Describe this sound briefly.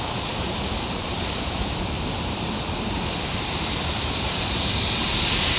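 Rough sea surf breaking and washing over rocks, a continuous rushing noise with a heavy low rumble.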